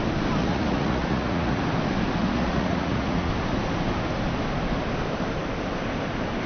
Sound effects > Natural elements and explosions
CapeCoast Ghana Waves2 NK
The immense, powerful sound of strong, crashing waves on Ghana's Cape Coast, where the Gulf Of Guinea - the northernmost part of the tropical Atlantic Ocean - meets the land. This is a similar recording to another file I have uploaded, this one being from a quieter location along the coast. Can be used to perhaps reflect a storm at sea, or the sound of the deep ocean. Recorded on a Tascam DR-05X. 16-bit PCM.
Waves, Current, Atlantic, Sea, Storm, Nature, Strong, Ghana, Water, Field-recording, West-Africa, Gulf, Beach, Natural, Wind, Ocean, Africa, Power